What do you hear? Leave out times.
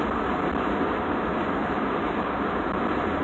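Steady road and engine noise heard inside the cab of a small truck driving along a highway while towing a camper.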